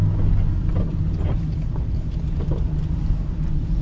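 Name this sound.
car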